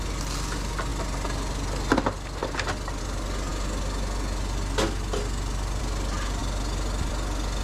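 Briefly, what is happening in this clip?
Small electric screwdriver whirring in repeated short bursts, each whine dropping in pitch as the motor stops, as screws are run in or out one after another.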